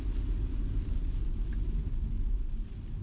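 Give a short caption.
Car driving on a rain-wet road, heard from inside the cabin.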